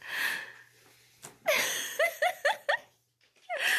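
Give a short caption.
A person laughing in a series of short, breathy bursts of giggles, separated by brief pauses.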